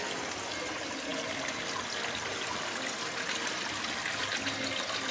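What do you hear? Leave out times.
Steady trickling and splashing of water at an outdoor swimming pool.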